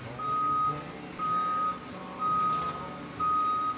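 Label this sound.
backup alarm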